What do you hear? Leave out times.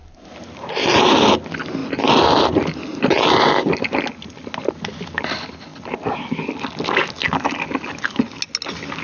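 Close-miked eating of Chapagetti jjajang cup noodles: about five loud, short slurps of the thick-sauced noodles, with wet chewing in between.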